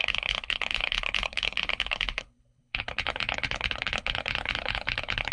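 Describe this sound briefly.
Fast typing on a Zuoya GMK87 mechanical keyboard with MMD Holy Panda V3 tactile switches and XVX dye-sub Cherry-profile keycaps.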